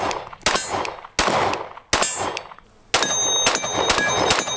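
A handgun firing about a dozen shots: four spaced shots, then, about two and a half seconds in, a faster string of roughly four a second. Steel targets ring with a high, sustained ping after the hits.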